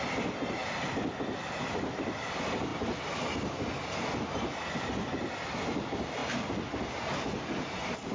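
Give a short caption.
High-speed freight train running past at speed, its wagon wheels beating a fast, rhythmic clickety-clack over the rail joints.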